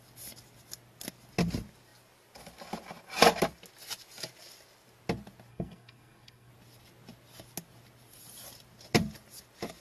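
A trading card being slipped into a hard plastic toploader: scattered light clicks and taps of the rigid plastic, the sharpest a little under three and a half seconds in, with a short soft rub near the end as the card slides into the sleeve.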